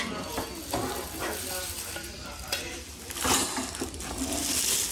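Clear plastic wrap crinkling and rustling as it is handled against a cardboard box, with two louder crackles about three and a half and five seconds in.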